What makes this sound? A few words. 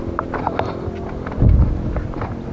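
footsteps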